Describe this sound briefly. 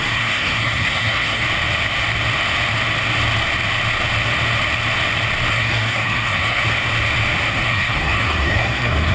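Nissan 370Z's V6 engine running under way while its tyres throw water spray off a flooded track, heard from a camera mounted on the outside of the car with wind buffeting the microphone.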